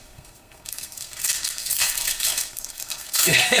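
Foil trading-card pack being torn open and crinkled by hand: a crackling run of tearing and crinkling from about a second in. A man's voice starts near the end.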